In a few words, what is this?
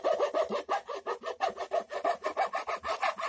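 file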